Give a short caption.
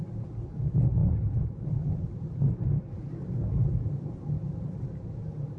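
Low, uneven rumble of a car driving along a town street, heard from inside the car.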